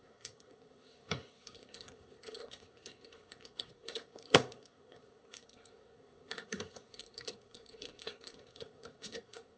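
Precision screwdriver driving the small heatsink screws of a laptop: scattered light clicks and ticks of the bit on the screw heads and metal, with a sharper tap about a second in and a louder one a little before the middle.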